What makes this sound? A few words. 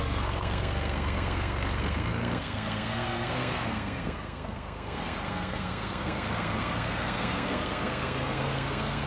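car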